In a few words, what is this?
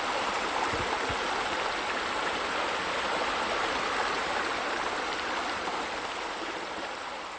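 running water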